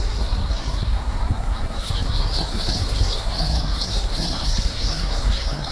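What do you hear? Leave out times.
Small birds chirping and twittering on and off throughout, over a steady low rumble of outdoor background noise.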